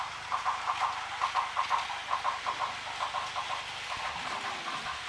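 Battery-powered Plarail toy trains running on plastic track, including a 0 Series Shinkansen: a busy whirring with rapid, irregular clicking, several clicks a second.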